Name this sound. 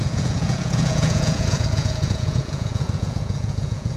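motorcycle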